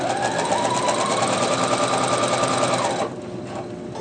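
Electric sewing machine stitching a seam through fabric, its motor whine rising as it speeds up and then holding steady, stopping abruptly about three seconds in. A single sharp click comes near the end.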